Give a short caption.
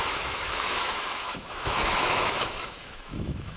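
Skis turning down a steep snow slope: the edges scrape and hiss on the snow, swelling and easing with each turn, over wind rumbling on the microphone.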